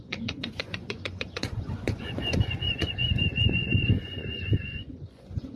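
Pigeons' wings flapping, a quick run of sharp wing claps, followed by a warbling high whistle held for about three seconds.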